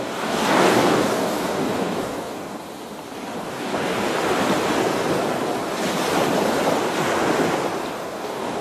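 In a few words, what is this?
ocean waves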